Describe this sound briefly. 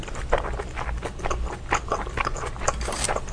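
Close-miked chewing and biting of kimchi jjim, braised pork and kimchi: a steady run of small crunches and mouth clicks, with a few louder bites.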